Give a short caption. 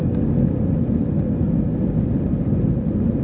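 An Airbus A320-214's CFM56-5B turbofans at takeoff thrust during the takeoff roll, heard in the cabin over the wing: a steady heavy rumble of engines and runway.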